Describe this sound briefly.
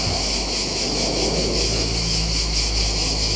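Steady high-pitched insect trilling with a fine, rapid pulse, running on without a break.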